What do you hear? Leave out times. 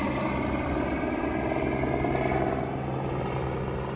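Airbus AS350 single-turbine helicopter running.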